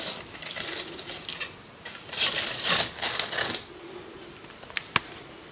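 Handmade card being handled: the card stock rustling and crinkling against fingers for about four seconds, then two short sharp clicks.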